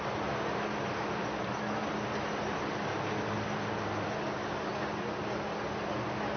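Steady street traffic noise with a constant low hum underneath, and a few short louder sounds about two and a half seconds in.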